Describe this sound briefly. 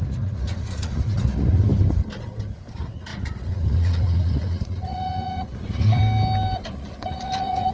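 Pickup truck engine running unevenly at low revs, with one rise and fall in revs and a few short beeps.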